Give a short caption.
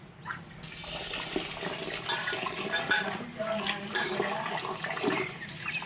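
Tap water pouring into an aluminium pot of raw rice while a hand swishes the grains around to wash them.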